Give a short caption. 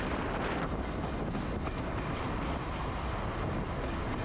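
BR Class 117 diesel multiple unit running along the line, heard from an open carriage window: a steady rush of wind and running noise.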